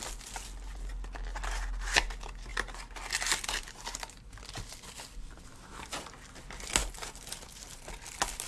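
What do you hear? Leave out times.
Cardboard card box being opened and the foil-wrapped pack inside torn open, with repeated tearing and crinkling of the wrapper.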